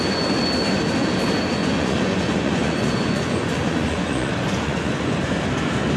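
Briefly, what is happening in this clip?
Freight train cars rolling past close by: a steady loud rumble of steel wheels on the rails.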